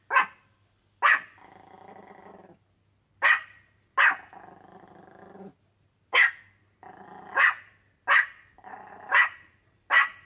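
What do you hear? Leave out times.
Small Yorkshire Terrier barking at a snowman it is scared of: short, sharp barks.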